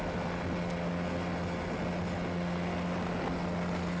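Speedboat engine running at a steady pitch, heard from on board, a constant drone over a rushing hiss.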